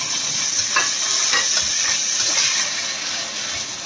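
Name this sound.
frying food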